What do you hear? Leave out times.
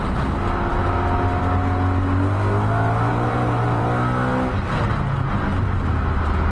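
BMW M3 E92 GT4's V8 engine heard from inside the cockpit at racing speed, the revs repeatedly climbing and falling back through the corners and gears.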